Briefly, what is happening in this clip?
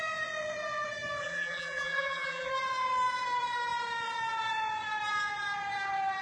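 Outdoor warning siren sounding an emergency alert wail.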